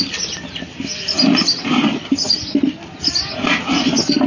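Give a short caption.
Kitchen knife slicing small green cluster figs on a metal plate, the blade knocking sharply on the metal several times as each fig is cut through. Small birds chirp in the background.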